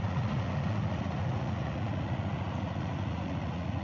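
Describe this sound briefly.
Bangla Mark full-feed combine harvester running steadily as it cuts and threshes rice: a continuous engine and machinery noise with a low steady hum.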